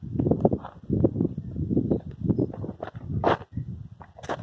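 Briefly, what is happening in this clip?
Footsteps and bean plants brushing and rustling against someone walking through a bean field: an irregular scuffing with a few sharp clicks.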